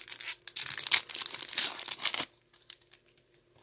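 Foil Pokémon booster-pack wrapper crinkling and being torn open by hand: a dense run of crinkles for about two and a half seconds, a pause, then a fresh burst of tearing near the end.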